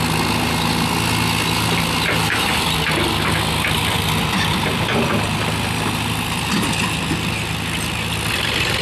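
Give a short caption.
Diesel engine of a crawler excavator running steadily, with scattered clanks.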